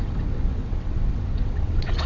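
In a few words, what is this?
fish splashing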